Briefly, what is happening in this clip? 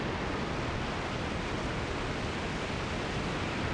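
Steady, loud wind rush over the onboard camera of an S800 Sky Shadow FPV flying wing in fast flight.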